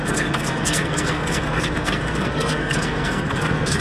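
Steady low hum of idling diesel semi-truck engines, with quick, irregular scuffs of sneakers on asphalt during side-to-side footwork.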